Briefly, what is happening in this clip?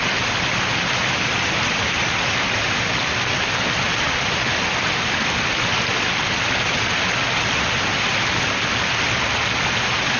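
Steady, even hiss of water, with nothing else standing out.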